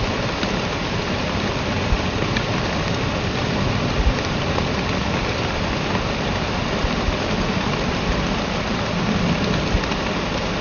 Heaton Park, Newcastle upon Tyne, UK - Trees in heavy rain, Heaton park
Walking Festival of Sound
13 October 2019
Sheltering in trees in heavy rain